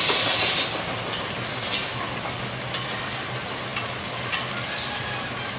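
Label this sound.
steam engine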